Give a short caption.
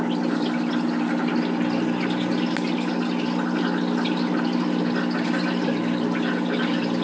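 Aquarium filter running.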